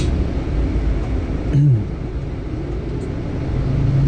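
Steady low rumble of a car's engine and road noise heard from inside the cabin, creeping in slow traffic. About two seconds in comes a short, loud vocal sound with a falling pitch, and near the end a low hummed note.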